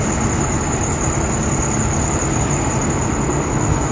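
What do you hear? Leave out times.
Semi-truck diesel engine running at low speed while the tractor-trailer manoeuvres slowly, a steady low rumble.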